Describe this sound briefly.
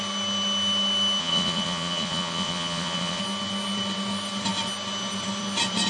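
Super NOVA apparatus running: the steady hum of its electric motor and fan, with a low drone and several higher whines held at one pitch.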